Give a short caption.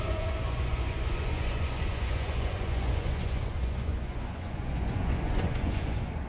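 Steady road and engine rumble heard inside a motorhome's cab while it drives at highway speed.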